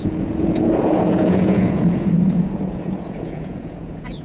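A motor vehicle passing by: engine noise swells to a peak about a second in, then fades away.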